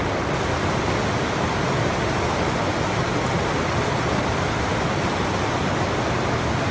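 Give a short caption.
A shallow mountain creek rushing fast over a rock slab: a steady, even rush of whitewater.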